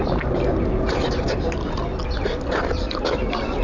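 Fingers tearing apart a curry-soaked cooked goat's head: irregular wet squelches and sticky clicks of meat, fat and bone pulling apart, with a few sharper cracks.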